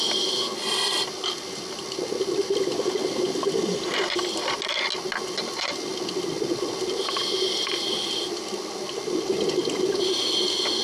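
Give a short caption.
Scuba diver breathing through a regulator underwater.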